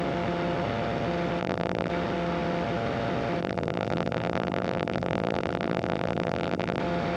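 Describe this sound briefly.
Ultralight aircraft engine droning steadily in flight.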